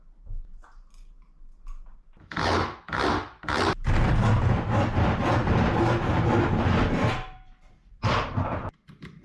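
Hand sawing: a few separate saw strokes, then a quicker run of strokes for about three seconds, and one last stroke near the end.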